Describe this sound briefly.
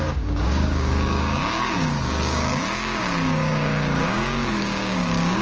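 Formula Offroad unlimited-class buggy's engine revving hard, its pitch rising and falling over and over as it claws up a steep dirt hill.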